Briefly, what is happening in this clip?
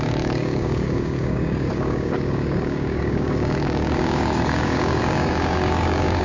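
A small motorcycle engine running steadily under way, heard from the rider's seat along with wind and road noise.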